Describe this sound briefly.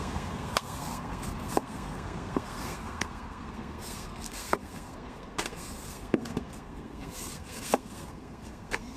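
An emergency-vehicle siren passes over steady street traffic.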